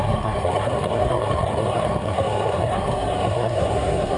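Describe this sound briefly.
BMW F 800 GS parallel-twin engine running throughout, heard from the bike's own camera.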